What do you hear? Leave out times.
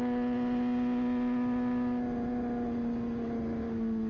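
Yamaha YZF-R6's inline-four engine with an SC-Project aftermarket exhaust, heard from the rider's seat under way.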